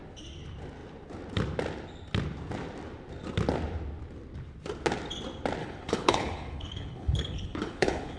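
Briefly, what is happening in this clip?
Squash rallies: the ball struck by rackets and smacking off the court walls in sharp, irregular hits, with shoes squeaking on the hardwood floor.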